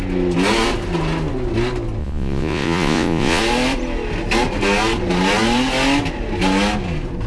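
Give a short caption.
BMW 525i (E34) rally car's 2.5-litre straight-six engine revving hard and falling back again and again as it is driven through a dirt slalom.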